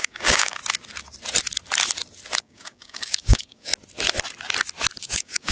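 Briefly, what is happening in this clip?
Handling of plastic surprise-egg capsules and candy wrappers: scattered clicks and taps.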